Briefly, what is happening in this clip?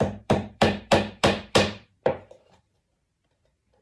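Hammer driving a nail into a wooden birdhouse board.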